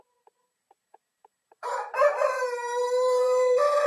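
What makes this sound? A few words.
rooster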